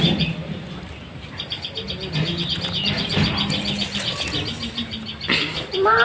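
Small birds chirping in quick succession in the background. There is a bump at the start, and near the end a short call rises and then falls in pitch.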